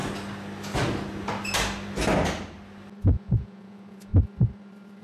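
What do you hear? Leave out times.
Midea microwave oven running with a steady low hum while heating.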